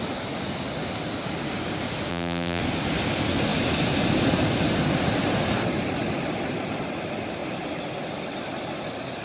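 Ocean surf breaking and washing up the beach in a steady rush that swells about three and a half seconds in and then eases; the hiss turns duller suddenly about five and a half seconds in.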